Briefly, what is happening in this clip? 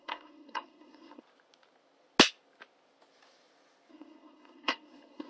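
A DVD disc and its plastic case being handled, the disc going back into the case.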